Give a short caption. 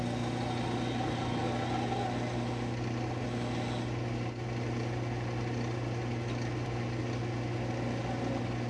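Wood lathe motor running with a steady hum while a skew chisel cuts the spinning wood spindle: a hissing scrape of shavings that swells and fades several times.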